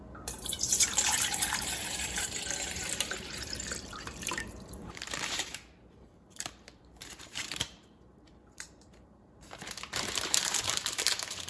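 Water running into a stainless steel bowl for about five seconds, filling it for cold-brew kombu stock, then quieter handling with a few small clicks and rustles.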